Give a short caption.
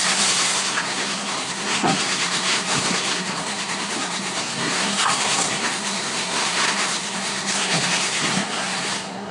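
Fingers scrubbing a shampoo-lathered scalp: fast, steady wet rubbing of foamy hair, over a low steady hum.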